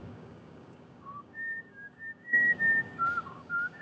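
A person whistling a short tune softly: about ten short notes stepping up and down, starting about a second in.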